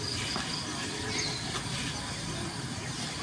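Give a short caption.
A steady background hiss with many short, high chirps scattered throughout and light, sharp clicks while a kitten eats from a china plate.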